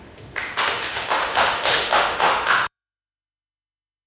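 Small audience clapping, an uneven patter of claps starting about half a second in. It cuts off abruptly near the end, leaving silence.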